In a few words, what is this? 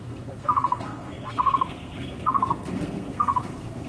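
bird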